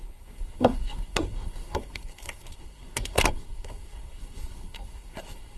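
Plastic electrical connectors being handled: a series of short clicks and scrapes as the cap comes off an outboard engine's diagnostic port and the diagnostic cable's plug is pushed into it.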